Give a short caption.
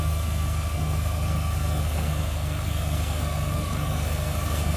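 Tractor-powered wheat thresher running steadily: a continuous low engine drone under the whir of the belt-driven threshing drum.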